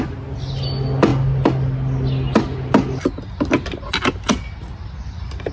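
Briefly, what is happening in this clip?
A mallet striking the case of a Peugeot BA10 five-speed manual transmission to knock its front section loose.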